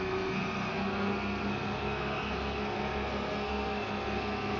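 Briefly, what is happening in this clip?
Submarine diesel engine running loud and steady in the engine room.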